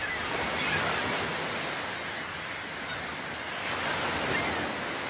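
Ocean waves washing, an even rush of surf that swells and eases twice.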